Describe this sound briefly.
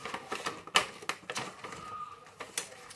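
Hands rummaging among small hard objects to fetch a plastic drinking straw: a run of irregular clicks, taps and knocks.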